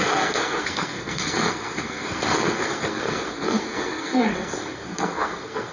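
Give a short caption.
Corgi puppy's claws clicking and scrabbling on a hardwood floor as it runs to its toy and back, with faint low voices.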